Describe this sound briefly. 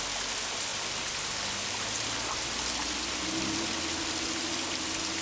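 Waterfall splashing: a steady, hissing rush of falling water.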